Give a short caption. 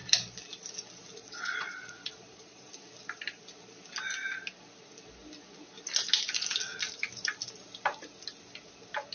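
Chicken wings deep-frying in peanut oil in a cast-iron skillet: the oil sizzles with scattered crackles and pops while the wings are turned and lifted out with tongs.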